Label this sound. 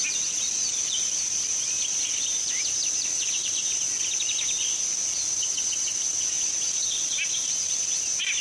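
bird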